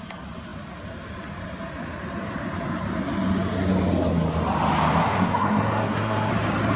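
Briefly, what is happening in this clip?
Dust devil's swirling wind rushing over the microphone as the dust column reaches the camera.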